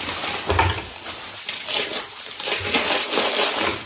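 Irregular rustling and crinkling of a disposable plastic glove and shredded vegetables as a hand tosses and mixes singju, a Manipuri salad, on a banana leaf.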